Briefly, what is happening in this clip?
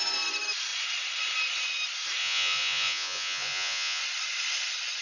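High-speed handheld rotary carving tool whining as its bit grinds into burl wood.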